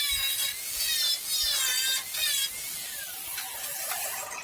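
Small angle grinder with an abrasive disc grinding clean the re-folded hem of a car bonnet's edge. Its high whine sweeps down in pitch about four times in the first three seconds, then goes quieter.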